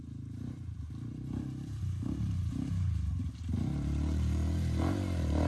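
Trail motorcycle engine running at low speed, then opening up about four seconds in, its pitch rising and falling with the throttle.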